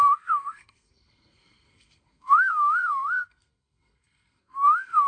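A person whistling to call a dog: three short warbling phrases with the pitch wavering up and down, the middle one the longest.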